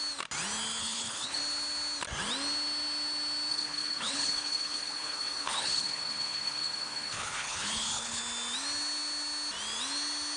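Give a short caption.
Electric power drill boring mounting holes through a radiator fan's mounting flange into the shroud panel.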